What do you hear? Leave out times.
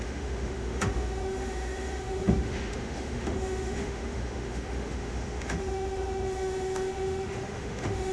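The electric four-way tool post on a CNC lathe indexing.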